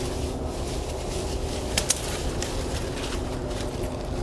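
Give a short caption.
Dry leaves and twigs rustling and crackling as they are scooped off the ground by hand.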